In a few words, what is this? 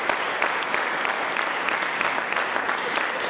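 applause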